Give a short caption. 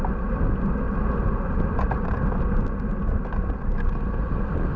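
Steady road and wind noise picked up by a camera mounted on a road bike while riding on asphalt, with a few light clicks and rattles along the way.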